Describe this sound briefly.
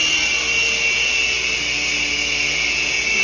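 A few faint clicks.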